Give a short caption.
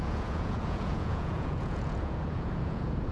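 A car driving at a steady speed on a motorway: an even, unbroken rumble of tyre, engine and road noise.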